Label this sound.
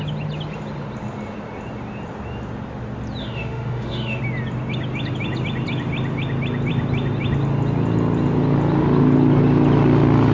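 diesel locomotive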